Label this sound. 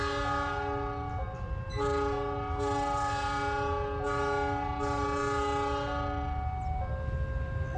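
train horn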